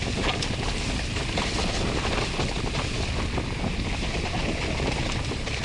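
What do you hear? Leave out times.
Wind buffeting the microphone of a handlebar camera on a moving mountain bike, mixed with the rolling noise of the bike over soaked trail.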